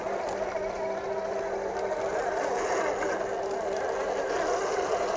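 Electric motor and gearbox of a small-scale RC off-road truck running steadily, an even whirring hum held at one pitch.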